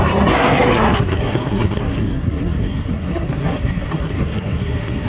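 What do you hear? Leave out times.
Wind buffeting the microphone of a moving motorcycle, with the bike's engine and road noise running underneath; the rush swells louder a few times.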